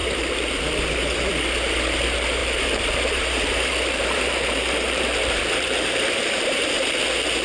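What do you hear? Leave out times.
Small woodland brook running over rocks, a steady rushing and gurgling.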